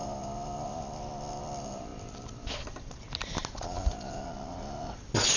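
A faint, drawn-out voice-like sound held on one pitch, with a few light clicks about two and a half to three and a half seconds in and a sudden loud noise right at the end.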